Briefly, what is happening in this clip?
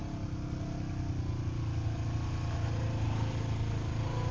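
Side-by-side UTV engines working up a rough dirt trail, the engine note rising and falling as the throttle is worked over the bumps.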